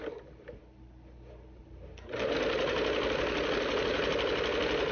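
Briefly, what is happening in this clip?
Electric sewing machine stitching a straight seam through layered cotton: two short runs with brief stops.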